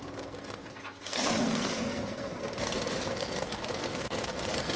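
Monster truck engine running, coming in suddenly about a second in and settling into a rapid, even clatter.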